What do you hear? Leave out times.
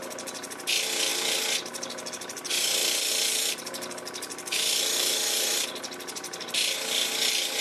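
An opal being ground on the spinning wheel of a lapidary cabbing machine, with a steady motor hum underneath.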